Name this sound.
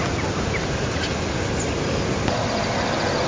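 birds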